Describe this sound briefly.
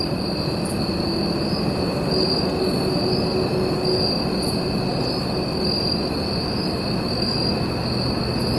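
Steady chorus of crickets: a continuous high trill, with a fainter, lower trill beneath it.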